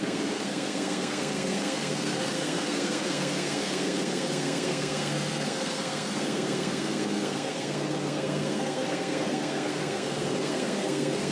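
BRS 320 four-brush automatic carpet washing machine running steadily as it scrubs a foam-covered carpet: a continuous mechanical hum from its brush motors over an even wash noise.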